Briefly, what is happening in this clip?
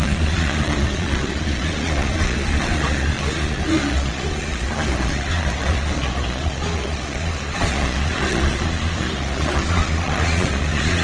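Norfolk Southern freight train's cars rolling steadily past at close range: covered hoppers, boxcars, center-beam flatcars and a tank car, their wheels running over the rails with a continuous heavy rolling noise.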